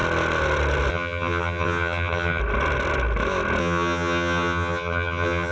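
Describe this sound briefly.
2017 Honda CRF450R's single-cylinder four-stroke engine under load on a motocross track, its revs rising and falling again and again as the rider accelerates, shifts and backs off for the corners.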